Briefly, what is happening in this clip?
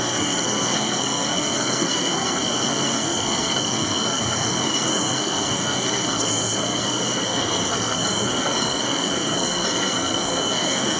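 Steady high-pitched insect chorus of a summer evening, such as crickets, with a faint regular pulsing on top.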